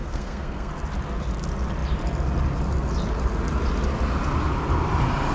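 Steady outdoor rumble and hiss, swelling from about three and a half seconds in, like a vehicle passing.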